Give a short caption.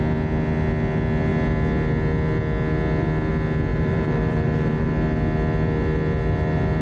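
Airbus A319 jet engines heard from inside the passenger cabin during the climb after take-off: a loud, steady drone with several held tones and a bed of rushing noise.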